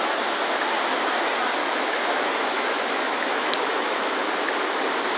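River rapids rushing over boulders, a steady, unbroken rush of whitewater.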